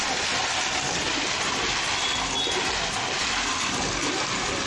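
A ladle stirring ice, fruit pieces and milk in a large aluminium pot as milk is poured in: a steady, even sloshing and churning.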